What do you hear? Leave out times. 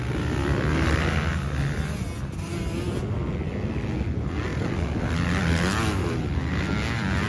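Motocross dirt bikes riding the track, several at once, their engines revving up and easing off so the pitch rises and falls again and again.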